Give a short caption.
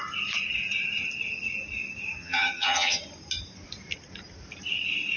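Raw prawns tipped onto chopped tomatoes, onions and chillies in a pan, with a few light knocks and clatters of the container against the pan.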